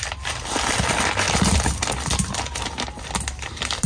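Small clear plastic hardware bag crinkling as it is handled and emptied, with bolts, nuts and washers spilling out onto the carpeted cargo floor. There is a sharper knock about four seconds in.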